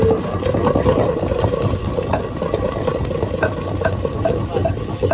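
Wooden pestle pounding and grinding almonds with spices in a heavy stone mortar: irregular dull knocks about twice a second over a continuous gritty crunching and scraping.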